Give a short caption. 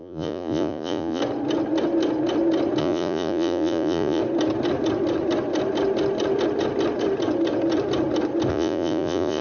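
Bernette domestic sewing machine running at a steady speed for free-motion quilting, its needle stitching in a fast, even clatter with a motor hum underneath.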